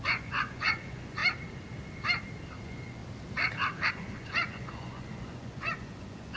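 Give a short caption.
A series of short animal calls at irregular intervals, about seventeen in all.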